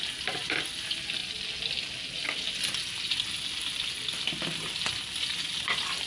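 Shrimp frying in butter and garlic in a small pan on medium heat, a steady sizzle with a few sharp clicks.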